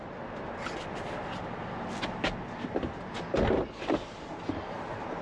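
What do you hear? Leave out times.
Knocks, clicks and rustling of someone climbing into a pickup truck's cab and settling on the seat.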